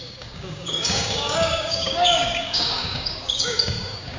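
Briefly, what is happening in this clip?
Basketball being dribbled on a hardwood gym floor during play, with players' and spectators' voices echoing in the gym.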